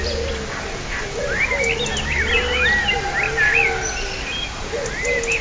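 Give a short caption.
Countryside dawn chorus: many birds chirping and singing at once, with a dense string of short, low repeated calls beneath them.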